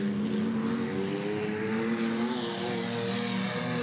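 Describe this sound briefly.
Engine of a small race vehicle running hard on a dirt track.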